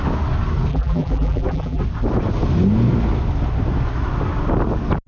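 A fishing boat's motor running at sea, with wind buffeting the microphone over the wash of the water. The sound cuts out completely for an instant near the end.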